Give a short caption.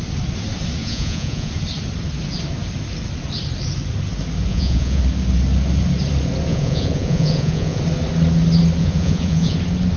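Outdoor ambience.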